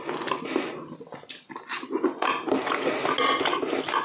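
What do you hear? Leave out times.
Close-miked eating of braised chicken (jjimdak): chewing mouthfuls, with chopsticks and a spoon clicking against the serving dishes. There are several louder bursts of chewing noise.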